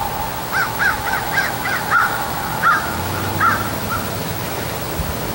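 A bird calling outdoors in a quick run of about ten short, arched calls, a few a second, lasting about three and a half seconds, over a faint steady hum.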